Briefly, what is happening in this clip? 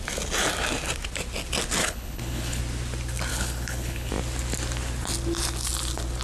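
Ice cream being scooped from a cardboard tub and pushed into a crisp bubble waffle: scraping, crackling and scattered sharp clicks, close to the microphone.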